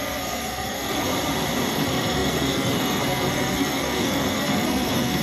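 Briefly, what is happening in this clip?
CNC lathe (a Shopmaster Mill Turn in lathe mode) running a part program, with the spindle and servo drives giving a steady machine noise and whine.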